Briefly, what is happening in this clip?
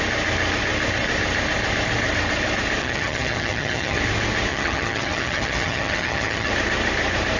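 Band sawmill running steadily as its blade cuts lengthwise through a large teak log: an even mechanical drone with a steady high whine.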